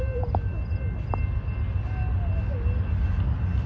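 Steady low outdoor rumble with faint far-off voices, and two sharp clicks in the first second and a half.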